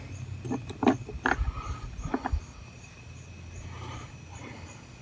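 Small fatwood fire crackling quietly, with a few sharp pops in the first half. A faint high chirp repeats evenly about three times a second behind it.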